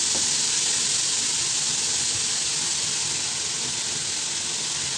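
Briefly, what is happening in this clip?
Grated carrot and garlic frying in oil in a metal pan, a steady sizzle. A wooden spatula stirs them, with a few knocks and clinks on the pan.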